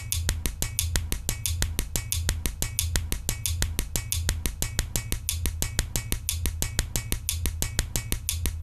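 Found-sound percussion samples of pen clicks and snaps, played by a software arpeggiator in eighth-note triplets: a quick, even run of clicks, about six a second, some hits louder than others.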